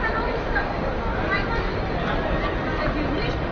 Hauptbahnhof, Munich 德國 - Walking in the station
Walking in the Central Station at night, Walking in the station hall
Munich, Germany, 11 May, ~00:00